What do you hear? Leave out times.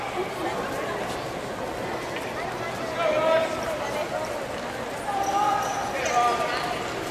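A man speaking into a microphone over a hall's public-address system, the voice echoing in the room.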